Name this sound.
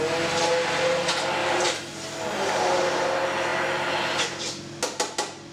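blender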